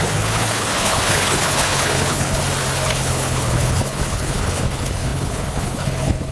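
Tractor engine running steadily as it tows a loaded log trailer through deep mud, with the tyres churning and sloshing through muddy water.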